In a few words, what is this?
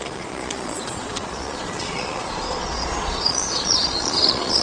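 birds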